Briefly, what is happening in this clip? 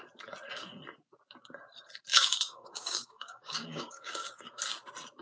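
A person crunching and chewing potato chips: a steady run of crisp crunches.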